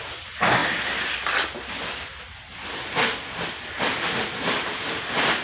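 Irregular scuffs and knocks from water buffalo shifting about on a wet shed floor, with one louder knock about half a second in.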